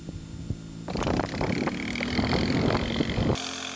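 Off-road motorcycle engine running, with wind noise on the microphone. The sound changes abruptly twice as one short clip cuts to the next, and the engine note rises a little in the middle stretch.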